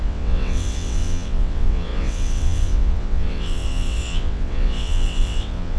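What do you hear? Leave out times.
A man breathing heavily and rhythmically.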